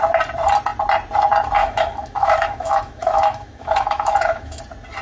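Spatula stirring cashews around a dry non-stick frying pan as they are lightly roasted: repeated short scrapes, about two a second, with the nuts rattling and sliding across the pan.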